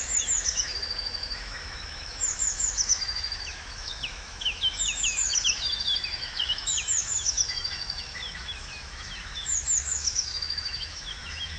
Chindrieux, France - Forêt foisonnante
La vie foisonnante de la forêt de Chautagne, oiseaux, grenouilles, insectes le matin.